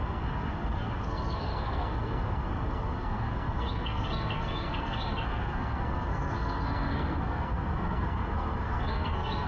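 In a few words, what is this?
bird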